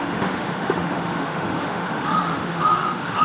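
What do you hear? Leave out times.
Fledgling barn swallows on a wire giving high chirping begging calls while waiting to be fed.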